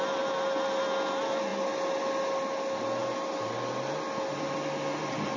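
Welding machine running idle, with a steady electrical whine and an even fan-like rushing; no arc is struck yet.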